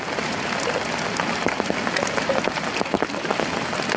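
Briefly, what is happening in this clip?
Steady rain falling on a pond's surface and the grass and leaves along its bank, with many sharp, separate drop taps close by.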